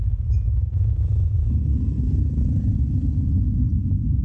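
Stack of sixteen Cobre subwoofer cabinets with 18-inch Betavo triple-magnet drivers playing deep bass at very high volume, heard as a dense, heavy rumble. About one and a half seconds in, a slightly higher bass layer joins.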